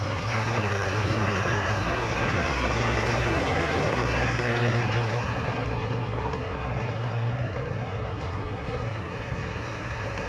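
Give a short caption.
Three-cylinder Ford diesel engine of a Farmtrac 6050C DT tractor running steadily while the tractor drives in a tight turn.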